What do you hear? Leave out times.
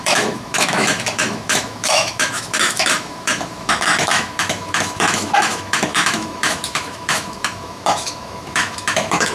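Cutlery clinking and scraping on plates and dishes.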